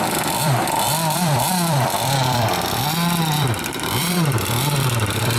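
Small two-stroke combustion engine of an RC speedboat being revved up and down by throttle blips, its pitch rising and falling about ten times with short spells at a steady idle in between.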